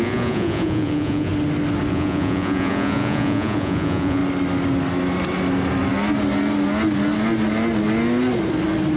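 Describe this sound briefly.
Snowmobile engine running at trail speed.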